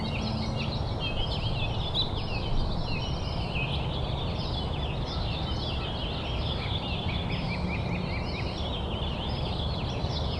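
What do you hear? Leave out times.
A dense chorus of small birds chirping and chattering, with many rapid high notes overlapping.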